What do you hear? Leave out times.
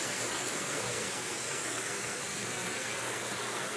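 N scale Bachmann Spectrum Santa Fe F7 model locomotive and passenger cars running on the track.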